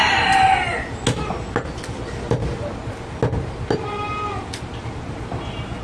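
Heavy cleaver chopping goat meat and bone on a wooden log chopping block: about six sharp strikes, half a second to a second apart. Over the first second a loud, high, wavering call sounds, with a fainter one near the middle.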